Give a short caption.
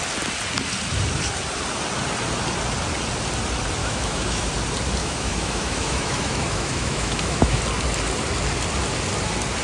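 Heavy rain pouring onto city pavement, a steady hiss of water.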